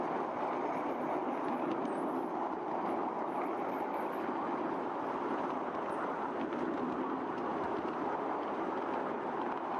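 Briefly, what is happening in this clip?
Ride-on live-steam miniature train running along its track, heard from aboard the train: a steady rolling noise with no whistle.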